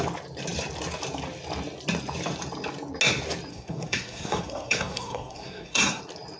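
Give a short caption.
Chicken stew simmering in a stainless steel pot, a low steady sizzle, with scattered sharp clinks and knocks of metal cookware.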